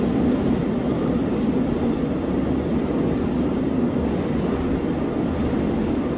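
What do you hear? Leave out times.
Seoul Subway Line 4 train with GEC Alsthom GTO-VVVF traction gear, heard from inside the car while running through a tunnel: a steady rumble of wheels on rail.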